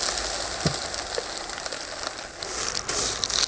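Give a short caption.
Clay pebbles (expanded clay grow media) poured into a plastic grow tray.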